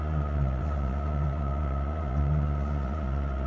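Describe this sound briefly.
Sailboat's engine running steadily under way: a constant low drone with a faint, steady high whine above it.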